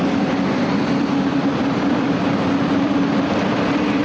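Electric-hauled express train with LHB coaches rolling slowly past along the platform as it arrives: a steady, loud running noise of wheels and coaches with a constant low hum underneath.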